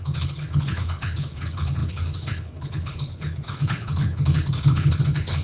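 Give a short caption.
Fast touch-typing on a computer keyboard: a quiet, continuous rapid patter of key clicks broken by a few brief pauses.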